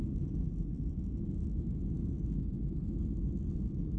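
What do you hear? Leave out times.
Cabin noise from a window seat of a Boeing 737-800 moving on the ground: a loud, steady low rumble of its CFM56 engines and rolling gear, opening with a brief thump.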